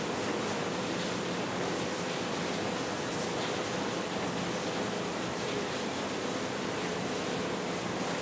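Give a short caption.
Steady din of factory machinery: an even, unbroken rushing noise with a faint constant hum underneath.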